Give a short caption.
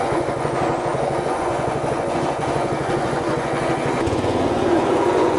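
Small petrol engine running steadily, driving a belt-driven chili grinding mill as fresh chilies are fed through and ground to paste.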